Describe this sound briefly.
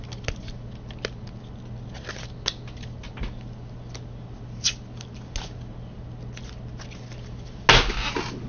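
Scattered light clicks and rustles of handling on a tabletop.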